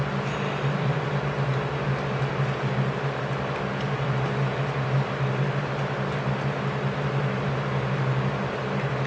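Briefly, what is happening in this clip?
A steady low mechanical hum over an even hiss.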